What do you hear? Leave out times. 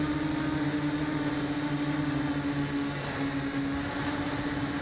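Small radio-controlled model's motor buzzing steadily close by.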